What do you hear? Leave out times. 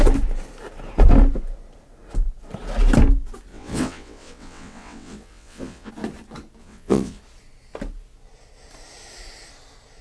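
Cardboard shipping case being slit open with a knife and unpacked: the blade cutting packing tape, cardboard flaps and boxes rustling, scraping and clicking.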